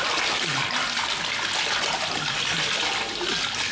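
Water splashing and churning steadily as a fully clothed man thrashes in a swimming pool.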